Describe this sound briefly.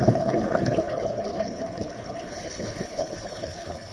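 Scuba regulator exhalation bubbles heard underwater.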